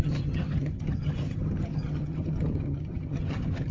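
Car driving along a rough dirt track, heard from inside the cabin: a steady low rumble of tyres and engine with frequent small knocks and clicks from the stones and bumps.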